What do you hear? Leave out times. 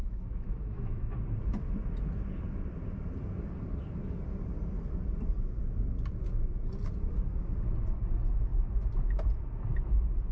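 Car driving on city streets, a steady low rumble of road and engine noise.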